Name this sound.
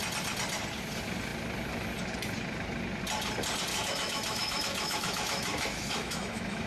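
hydraulic breaker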